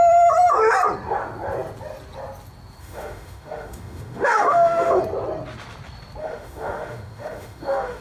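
A nervous dog barking: a long, drawn-out bark right at the start and another about four and a half seconds in, with quieter barks between.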